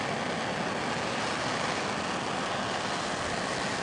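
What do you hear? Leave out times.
Gas blowtorch burning steadily with an even hiss as its flame heats a rusty steel strap, softening it to be twisted flat.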